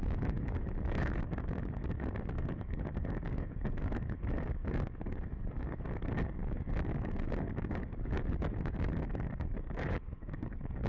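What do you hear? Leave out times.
Wind rushing and buffeting hard against the camera microphone on a moving motor scooter, over the scooter's engine and its tyres on a wet road, with scattered sharp knocks of gusts or drops hitting the mic.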